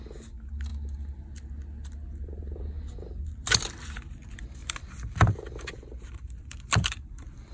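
Thin plastic card and a phone's back cover being worked apart by hand: plastic scraping and crinkling, with three sharp plastic clicks about 4, 5½ and 6.5 seconds in as the adhesive-held back cover pulls free.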